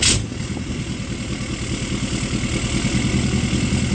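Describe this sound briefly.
Tuned and deleted L5P Duramax 6.6-litre V8 turbodiesel with a 5-inch straight-pipe exhaust, in a 2020 Chevrolet Silverado High Country, revved and held with a pulsing exhaust note.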